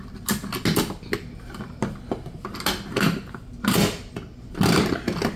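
Plastic parts of a VTech Switch and Go gorilla toy clicking and knocking as it is folded from gorilla into car form. The clicks come irregularly, with the loudest knock about three and a half seconds in.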